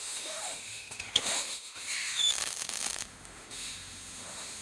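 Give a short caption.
BMX bike rolling and carving over the bare concrete of an empty swimming pool: a tyre-on-concrete rushing that swells and fades, broken by a dozen or so sharp knocks and clicks from the bike.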